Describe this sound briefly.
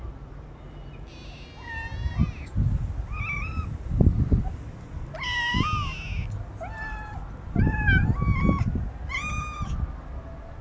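Street cats meowing for food.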